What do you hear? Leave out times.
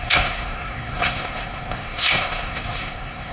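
Irregular sharp clicks and knocks, about fifteen of them, over a steady high-pitched insect drone.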